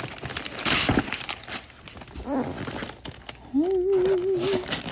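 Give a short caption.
Christmas wrapping paper crinkling and tearing in irregular strokes as a small child rips it off a gift box.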